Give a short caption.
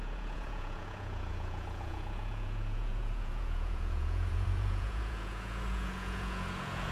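A diesel route bus approaches and passes close by.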